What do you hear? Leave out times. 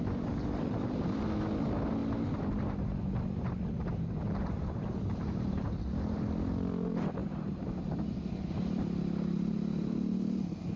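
Enduro dirt bike engine running under load on a trail, its pitch rising and falling as the throttle opens and closes, with scattered clatter.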